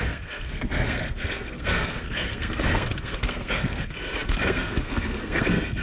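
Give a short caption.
Mountain bike ridden fast down a rough dirt trail, heard from a rider-mounted camera: air rushing over the microphone and tyres on dirt, broken by frequent knocks and rattles as the bike hits bumps. The rider is breathing hard.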